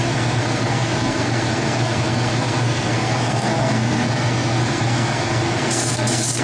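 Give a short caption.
Spray booth exhaust fan running with a steady hum.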